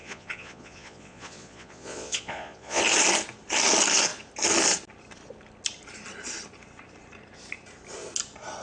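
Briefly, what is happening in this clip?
Close-miked eating of thick jjajangmyeon noodles.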